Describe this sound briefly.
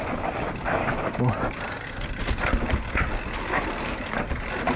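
Banshee Scream downhill mountain bike descending a rough, washed-out forest trail: continuous clatter and rattle of the bike over roots and stones, with the tyres crunching on the dirt and frequent sharper knocks from hard hits.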